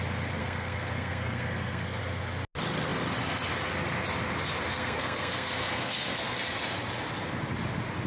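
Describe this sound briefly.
City road traffic: a steady wash of passing cars and buses on a nearby street.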